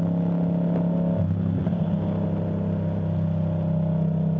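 Yamaha MT-07's parallel-twin engine, fitted with an Akrapovic exhaust, running steadily under way, with a brief change in the engine note about one and a half seconds in.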